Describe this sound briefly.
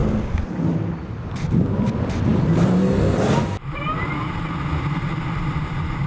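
Car engine revving in two rising and falling sweeps.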